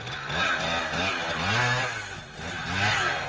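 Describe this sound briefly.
Italjet 100 cc two-stroke trials motorcycle, its engine revving up and down in repeated quick blips.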